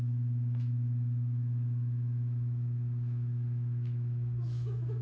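Steady, loud low hum: one unchanging pitch with a couple of fainter overtones. A few faint clicks sound over it, and there is a brief rustle near the end.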